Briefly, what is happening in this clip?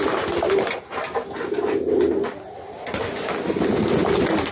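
Domestic pigeons cooing over and over, with splashing and wing-flapping as several bathe in a shallow basin of water.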